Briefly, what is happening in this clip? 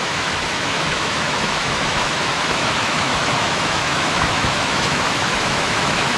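Rushing water of a mountain valley stream.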